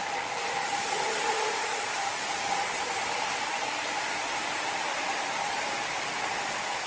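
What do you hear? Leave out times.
Large horizontal band sawmill running with a steady machine hum and whine.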